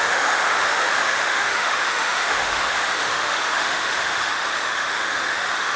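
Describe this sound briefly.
Model train running on its layout track.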